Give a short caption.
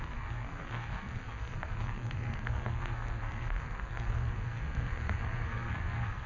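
Steady rain falling, with single drops ticking sharply here and there.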